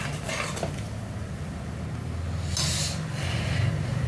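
A metal spoon clinks lightly against the steel pressure cooker holding simmering coconut milk, with one sharp clink about three seconds in, over a low steady hum.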